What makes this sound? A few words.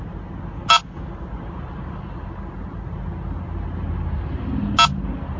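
radar detector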